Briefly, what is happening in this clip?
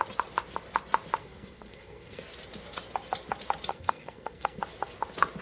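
Shih Tzu puppies squeaking and whining.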